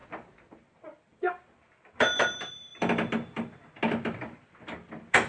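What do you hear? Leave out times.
Clicks, clunks and rattles from a vintage tram's cab controls and running gear.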